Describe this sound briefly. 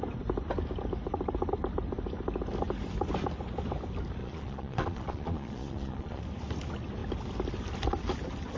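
Small fishing boat's engine running steadily, with some wind on the microphone, while a lobster pot is hauled up to the side.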